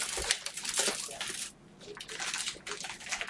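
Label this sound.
card pack wrapper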